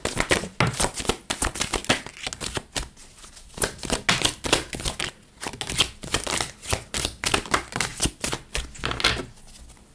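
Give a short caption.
Tarot cards being shuffled and dealt out onto a wooden tabletop: a dense, irregular run of quick card flicks and taps.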